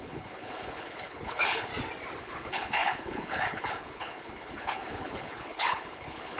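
An engine running steadily with a low rumble, broken four or five times by sharp clicks and knocks from kitchen work.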